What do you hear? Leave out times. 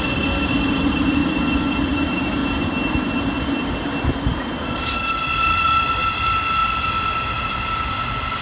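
Thameslink Class 700 electric multiple unit running alongside the platform close by.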